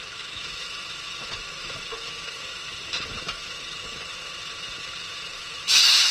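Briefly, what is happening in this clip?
Heavy-equipment engine idling steadily.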